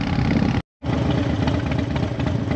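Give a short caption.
Harley-Davidson Fat Bob's air-cooled V-twin engine running with a steady, dense rumble.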